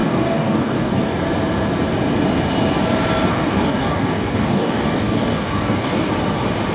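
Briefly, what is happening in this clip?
Airbus A330-223's Pratt & Whitney PW4000 turbofan engines running at taxi power.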